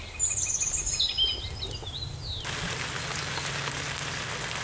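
Birds chirping in the first half. A little past halfway a steady hiss with faint crackles takes over: foil-wrapped apples cooking on a kettle grill over charcoal.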